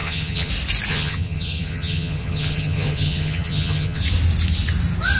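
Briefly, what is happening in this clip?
Water from a garden hose spraying onto a dog's wet coat and splashing on the ground as shampoo is rinsed off, a steady hiss.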